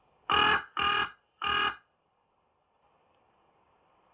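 Crow cawing: three loud, harsh caws in quick succession about half a second in, then a pause, with another caw starting right at the end.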